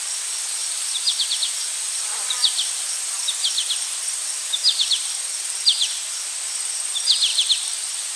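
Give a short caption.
Insect chorus in a nature-sound ambience: a steady high-pitched drone with rows of fast, faint ticking.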